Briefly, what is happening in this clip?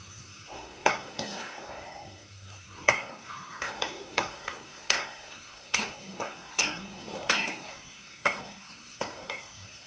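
Potato fingers deep-frying in hot oil with a steady sizzle, while a slotted spoon stirs them, knocking and scraping against the pan many times.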